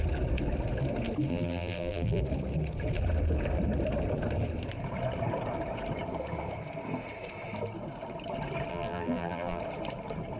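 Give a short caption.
Muffled underwater noise picked up through a GoPro's waterproof housing, with irregular low surges of scuba divers' exhaled bubbles rising from their regulators.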